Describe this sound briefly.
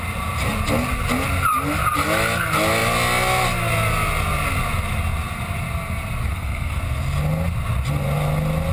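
Porsche Boxster S flat-six engine pulling up a winding hill road under heavy tyre and wind noise. Its revs rise and fall several times as it accelerates and eases off.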